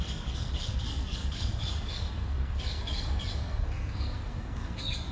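Small birds chirping: quick runs of short, high, sharp notes for the first two and a half seconds and again briefly about three seconds in, with one falling call near five seconds, over a steady low rumble.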